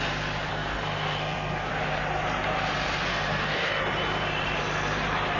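Steady background noise with a constant low hum, swelling slightly about three and a half seconds in.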